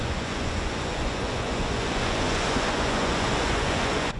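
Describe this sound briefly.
Ocean surf breaking and washing up the beach, with wind buffeting the microphone.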